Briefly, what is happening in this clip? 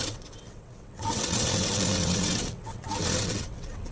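Sewing machine stitching through fabric in stop-start runs.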